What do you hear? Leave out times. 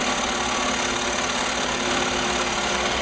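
Benchtop drill press running steadily, its spade bit boring into a wooden dowel.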